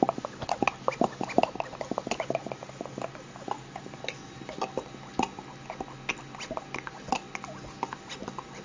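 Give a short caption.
Close-miked ASMR mouth sounds: a rapid run of wet clicks and smacks from the lips and tongue.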